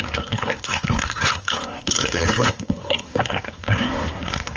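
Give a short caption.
Close-miked chewing of semi-frozen raw silver pomfret (butterfish) sashimi: a continuous run of crisp, wet crunches.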